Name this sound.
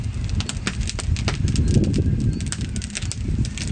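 wind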